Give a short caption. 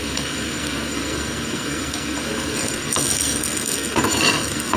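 Wooden chopsticks clicking against a pot of oil heating for deep-frying, over a steady low hiss. There are a few sharp clicks spread apart.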